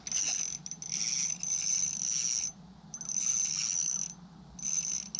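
A small ice-fishing spinning reel being cranked in five or six short bursts, each a steady high whir, with brief pauses between: a hooked bluegill is being reeled up to the hole.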